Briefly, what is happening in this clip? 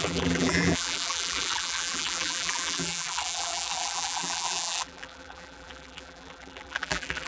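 Kitchen knife chopping red pepper on a plastic cutting board in sharp, quick knocks.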